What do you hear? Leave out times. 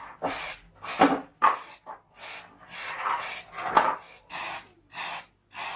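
Hand sanding of the parts of an old hand-cranked grinder.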